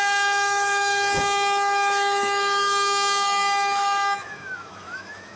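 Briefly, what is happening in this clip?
A ship's horn sounds one long, steady blast over rushing water and wind.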